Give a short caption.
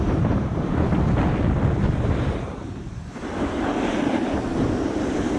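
Wind buffeting a helmet-mounted action camera's microphone while skis hiss and scrape over packed, groomed snow at speed. The rush swells and eases as the skier moves downhill.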